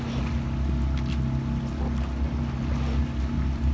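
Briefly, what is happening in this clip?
Outboard motor of a coaching launch running steadily at low speed, a constant low hum, with water rushing along the hull and a few faint clicks.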